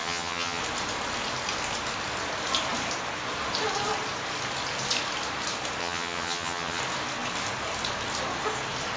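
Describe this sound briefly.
Water running and spattering steadily onto a tiled bathroom floor, with faint drips and splashes.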